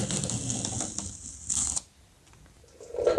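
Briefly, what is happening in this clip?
Masking tape being peeled off a freshly seam-sealed body panel.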